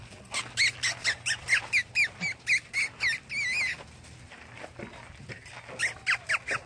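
German Shorthaired Pointer puppies squealing: a quick run of short, high squeaks, about three a second, for some three seconds, then a shorter run near the end.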